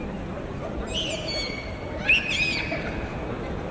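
Two short high-pitched squealing calls, about a second in and again about two and a half seconds in, the second louder, over the low hum of a busy pedestrian street.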